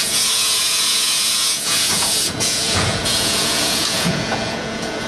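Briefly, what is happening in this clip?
Matsuura MAM72-25V five-axis machining centre running its automatic cycle.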